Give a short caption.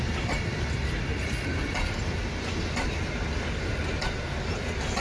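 German class 52 steam locomotive 52 8082-1 approaching and passing.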